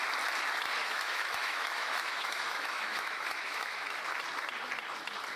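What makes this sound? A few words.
applause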